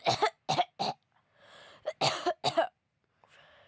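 A person coughing in two short fits, about three coughs, a breath, then four more in quick succession: play-acted coughing for a doll that has a cold.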